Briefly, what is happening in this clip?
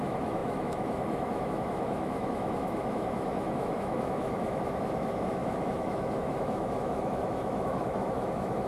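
P-class and T-class diesel-electric locomotives idling close by on a stationary train: a steady engine hum whose level and pitch do not change.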